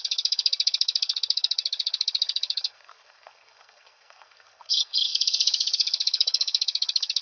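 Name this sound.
prinia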